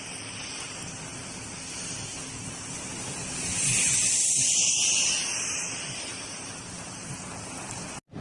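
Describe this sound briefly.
Heavy rain hissing steadily on a road, with tyres swishing over wet tarmac as cars pass.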